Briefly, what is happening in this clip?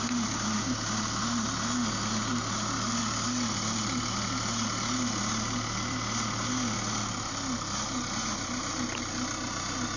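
Tractor engine running steadily under light load.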